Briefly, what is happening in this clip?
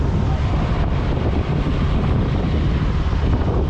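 Motorboat under way at speed: wind buffeting the microphone over the rush of water along the hull and the outboard motor running, steady throughout.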